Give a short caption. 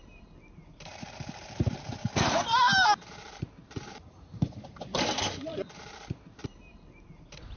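Footballs being struck on a grass training pitch: short sharp thuds from kicks and passes.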